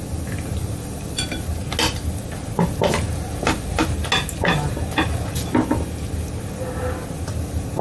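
Irregular sharp knocks and clicks of a wok and spatula against a ceramic serving plate as the braised food is scraped out of the wok onto it, about a dozen taps in all.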